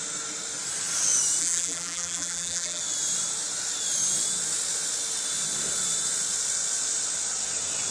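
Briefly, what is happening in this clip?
A small toy's high-speed electric motor whining steadily, its pitch dipping briefly a few times.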